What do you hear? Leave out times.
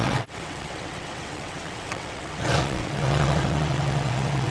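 A 1950s Ford 4x4 pickup driving slowly up a rough gravel mountain track, heard from inside the cab: a steady low engine hum with many small clicks and rattles from the cab and gravel.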